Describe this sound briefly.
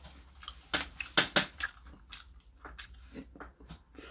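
A man eating kimchi-jjigae with ramen noodles, with slurping and chewing and light clicks of chopsticks and dishes.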